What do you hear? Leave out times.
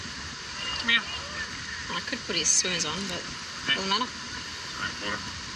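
Shallow creek water splashing and sloshing as people wade through it, with scattered voices.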